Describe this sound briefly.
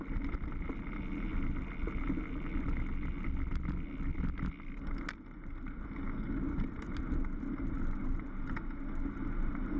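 Cannondale Scalpel mountain bike ridden fast over a forest singletrack: continuous tyre rumble on dirt with small rattles and knocks from the bike, and wind buffeting the action camera's microphone.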